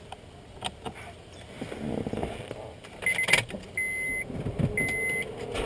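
Car's warning chime beeping evenly about once a second, each beep about half a second long, the kind of chime that sounds with the door open and the key in. Before it come a few small clicks and a knock as someone gets into the seat, and a low rumble comes in near the end.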